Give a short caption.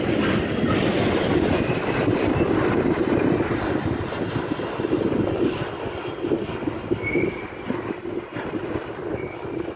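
Loaded double-deck autorack freight wagons rolling past: a steady rumble of steel wheels on the rails.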